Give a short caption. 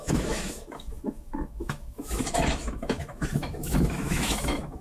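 Large cardboard statue box being handled.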